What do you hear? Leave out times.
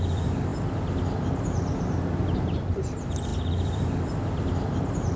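Small birds chirping.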